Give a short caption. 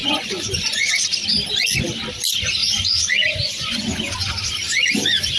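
Caged lovebirds chattering: a continuous stream of short, high chirps and squeaks from several birds at once.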